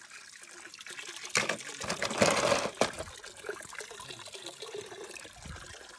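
Water sloshing and splashing as a hand rummages through a shallow pool of water and plastic balls to fish out a toy car, loudest about one and a half to two and a half seconds in.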